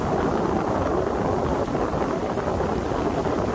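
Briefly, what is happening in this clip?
Sea Ray 21 MC motorboat under way, its engine running steadily, with wind buffeting the microphone.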